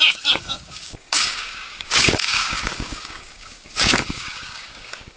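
Three shotgun shots, the first about a second in, the second under a second later, and the third about three and a half seconds in. Each is sharp and dies away over about a second as it echoes across open hill country.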